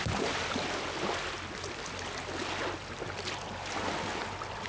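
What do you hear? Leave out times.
Small waves washing onto a sand beach.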